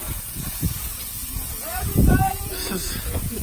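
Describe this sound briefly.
Steaks and hot dogs sizzling on a steel mesh grill grate over hot coals, a steady hiss.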